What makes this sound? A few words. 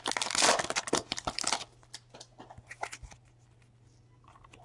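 card pack wrapper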